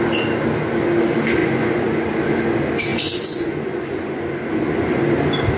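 Caged lovebirds chirping: a few short, high chirps near the start, then a loud burst of shrill calls about three seconds in.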